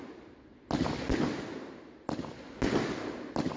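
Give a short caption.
Volcano 'Noche de Estrellas' 19-shot consumer fireworks cake firing its shots one after another.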